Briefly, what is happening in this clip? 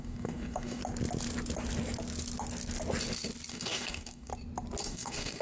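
Irregular plastic clicks, taps and rattles from a baby's activity-centre toys as the baby bats and handles them on the tray.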